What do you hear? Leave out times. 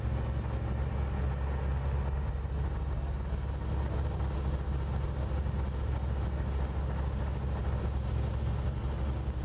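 Land Rover Series III engine running at low speed, heard from inside the cab as a steady low drone.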